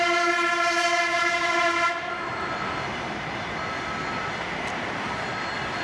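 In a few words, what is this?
train horn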